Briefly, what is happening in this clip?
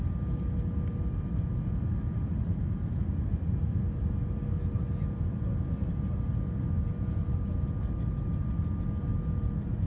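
Steady cabin noise inside an Airbus A320 on final approach.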